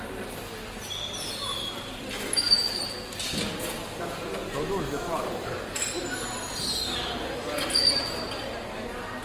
Dâmbul Rotund, Klausenburg, Rumänien - Cluj-Napoca, construction store, swinging entry
Inside as big warehouse for tools, construction and furniture. The sound of a swinging entry wing at the cash till area.
international city scapes - field recordings and social ambiences